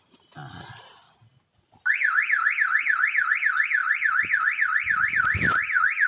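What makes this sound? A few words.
car alarm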